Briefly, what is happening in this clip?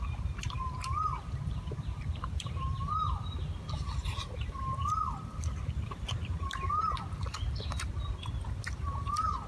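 Close-up wet chewing and lip-smacking of someone eating meatballs by hand, heard as many small clicks.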